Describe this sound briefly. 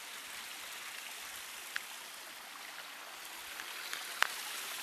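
Small mountain stream and waterfall running over rocks, a steady rushing and gurgling.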